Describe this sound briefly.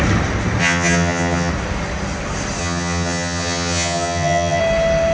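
Steady low rumble inside a TTC streetcar, with muffled voices.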